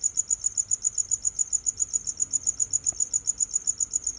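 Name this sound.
cricket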